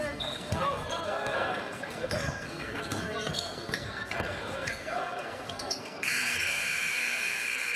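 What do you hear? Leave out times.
Basketball game in a gym: a ball bouncing on the hardwood court amid constant crowd voices.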